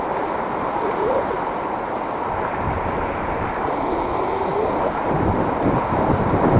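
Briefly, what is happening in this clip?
Steady rush of river water, with wind on the microphone.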